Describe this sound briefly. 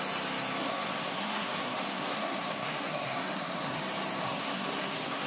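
Fire truck engine running at a steady speed, a constant hum with a hiss over it.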